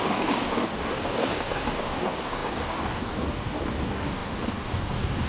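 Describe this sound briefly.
Thunderstorm recording.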